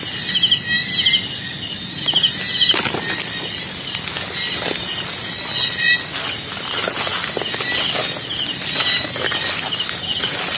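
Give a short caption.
Steady high-pitched drone of night insects in a rice field.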